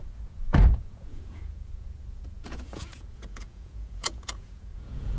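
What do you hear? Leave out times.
Car door shutting with a heavy thump heard from inside the cabin, amid rustling as someone settles into the back seat. Two sharp clicks follow.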